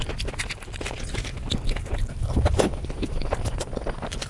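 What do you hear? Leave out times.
Close-miked eating sounds: wet chewing, lip smacks and mouth clicks, coming in quick irregular bursts.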